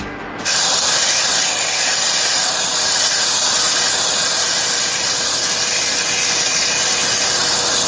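Gas burner flames hissing steadily as a neon glass tube is heated in them for bending. The hiss starts under half a second in and holds even, with a faint steady hum beneath it.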